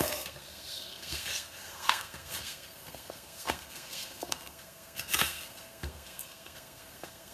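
Light scrapes and small taps of a kitchen knife working soft butter into a container, a handful of short knocks spread through.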